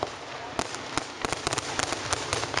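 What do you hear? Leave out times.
Fireworks display.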